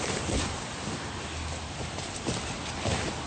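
Footsteps on a dry pine-needle forest floor, irregular crunches and rustles as a person walks carrying camping gear, with one louder thump about half a second in.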